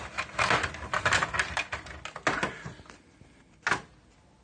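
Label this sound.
circuit board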